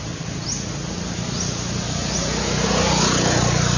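A motor vehicle passing, its sound swelling to a peak about three seconds in and then easing off. A short high rising chirp repeats about once a second through it.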